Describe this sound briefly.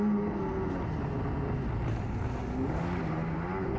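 Stand-up jet ski engine revving up and down repeatedly through fast turns, over a steady rush of water spray.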